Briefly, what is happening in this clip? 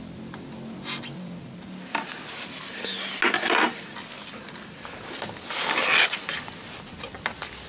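Scattered clicks, taps and brief rustles of small tools being handled and set down on a wooden workbench during circuit-board soldering.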